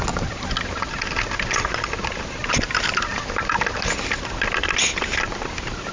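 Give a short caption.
Irregular clicks, knocks and rustling from a plastic air-intake duct and its rubber boot being handled and pushed back into place over the throttle body.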